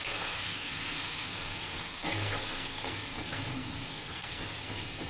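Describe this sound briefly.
Chopped onions sizzling in hot oil in a nonstick wok, stirred with a wooden spatula that knocks and scrapes against the pan.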